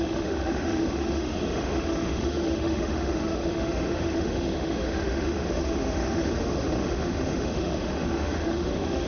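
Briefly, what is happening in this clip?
Union Pacific freight train rolling through a grade crossing.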